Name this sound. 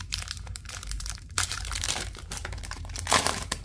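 card pack wrapper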